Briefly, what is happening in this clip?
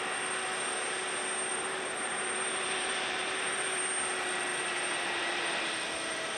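Airbus A320's twin jet engines at taxi power: a steady rushing whine with a hum holding one pitch and a thin high whistle above it.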